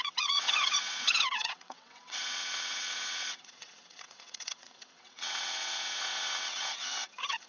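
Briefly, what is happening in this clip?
Domestic sewing machine stitching appliqué at a steady speed, stopping and starting again several times.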